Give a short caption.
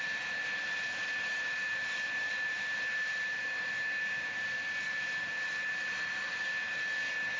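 F-4F Phantom II's J79 turbojet engine running at idle after its cartridge start: a loud, steady jet whine at one high pitch over a rushing noise.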